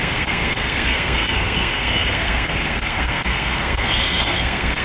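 A stylus tapping and clicking against the glass of an interactive touchscreen board while a pen colour is picked and words are written: a dozen or so faint, irregularly spaced light ticks.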